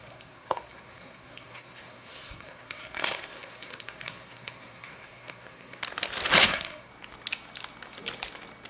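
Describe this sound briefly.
Hands squishing and turning raw pork ribs in a sticky soy-and-honey marinade in a stainless steel bowl: wet squelches with scattered light clicks.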